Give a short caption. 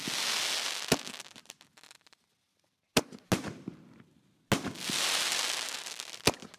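6-inch canister firework shells fired one after another from fiberglass mortar tubes.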